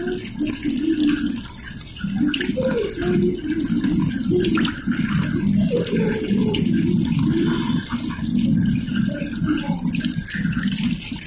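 Tap water running into a washbasin and splashing over hands as a small plastic washing-machine inlet filter is rinsed under the stream, with a few small clicks and splashes from the handling.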